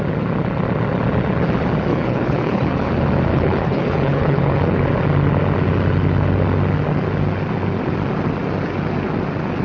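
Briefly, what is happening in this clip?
Twin-engine propeller airplane's piston engines droning steadily as it lands and taxis.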